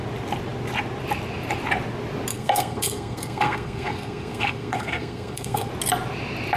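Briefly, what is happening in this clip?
Two metal forks clinking and scraping against each other and on a cutting board as cooked slow-cooker chicken is shredded.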